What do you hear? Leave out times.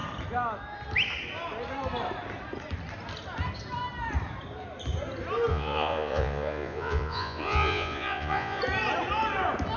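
Basketball game play on a hardwood gym floor: a ball bouncing on the court and sneakers squeaking as players cut and run.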